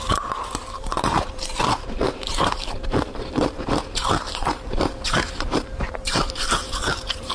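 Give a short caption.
Hard white ice being bitten and chewed close to a clip-on microphone: crisp crunches follow one another rapidly and keep up the whole time.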